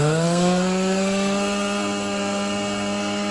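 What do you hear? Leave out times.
Robin NB2600 brushcutter's small two-stroke engine on a test run.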